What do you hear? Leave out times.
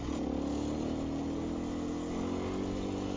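Suzuki LTZ 400 quad's single-cylinder four-stroke engine running under way, its note rising and falling as it accelerates and eases off.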